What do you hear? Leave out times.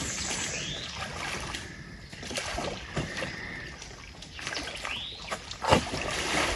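A long-handled tool digging into the mud and packed sticks of a beaver dam.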